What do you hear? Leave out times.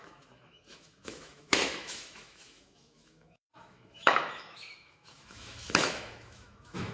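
Sharp, irregular knocks from a cricket game on a hard courtyard floor: bat striking the ball and the ball bouncing, about seven hits.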